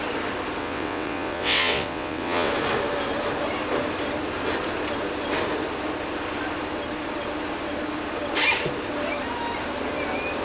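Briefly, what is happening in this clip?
Ponsse Scorpion King forest harvester working: the engine and hydraulics run steadily while the harvester head's chain saw makes about ten short cuts through a tree stem, bucking it into logs.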